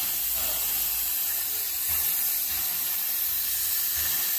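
Steady loud hiss of steam venting from the front end of a Terrier 0-6-0 tank locomotive, billowing from low down by the cylinders.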